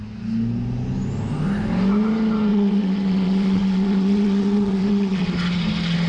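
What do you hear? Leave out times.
Turbocharged Ford Super Duty pickup accelerating, heard from inside the cab.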